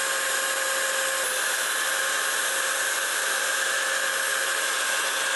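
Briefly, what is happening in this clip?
Two short bursts of tack welding on steel.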